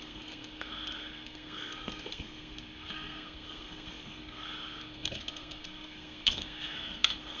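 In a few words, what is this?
pipe fitting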